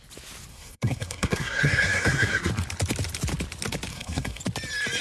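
Horse hooves clopping in a rapid beat, starting suddenly about a second in, with a horse whinnying over them and a second, shorter whinny near the end.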